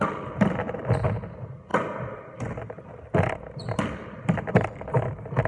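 Rubber-soled court shoes thudding and squeaking on a wooden squash court floor as players lunge and push off, about a dozen irregular sharp footfalls.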